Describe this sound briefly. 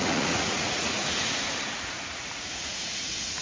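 Small sea waves breaking on a sandy beach and washing up the shore.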